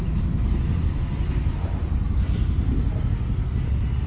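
A loud, steady low rumble, with nothing sharp or tonal above it.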